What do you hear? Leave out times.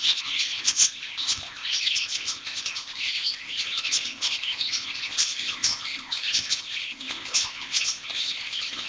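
A flock of budgerigars chattering continuously, a dense overlapping mix of many short high chirps and squawks.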